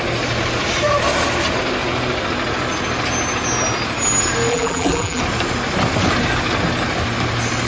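Diesel garbage truck running as its automated side-loader arm dumps a cart over the hopper and sets it back down, with the engine held steady under the hydraulic load. A few sharp knocks and clanks from the cart and arm stand out: about a second in, and again around five and six seconds.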